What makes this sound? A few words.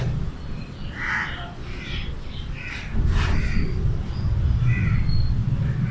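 crow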